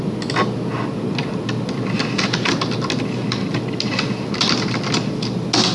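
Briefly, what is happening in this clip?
Typing on a computer keyboard in short irregular bursts of key clicks.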